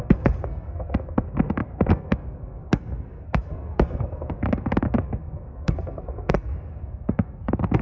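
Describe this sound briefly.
Aerial fireworks shells bursting in rapid, overlapping succession: many sharp bangs over a continuous low rumble.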